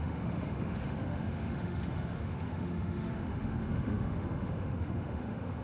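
A car driving along, a steady low rumble of road and wind noise.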